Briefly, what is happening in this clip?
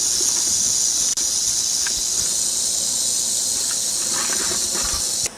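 Rattlesnake rattling: a steady, high, dry buzz, the snake's defensive warning.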